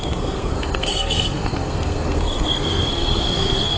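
Dense city traffic heard from a slow-moving motorcycle: steady engine and road rumble with vehicle horns beeping in short taps, and one horn held for a couple of seconds in the second half.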